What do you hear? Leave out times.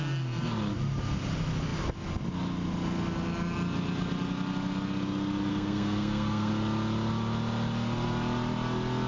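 Pontiac Fiero race car's engine heard from inside the cockpit, running hard at racing speed with road and wind noise.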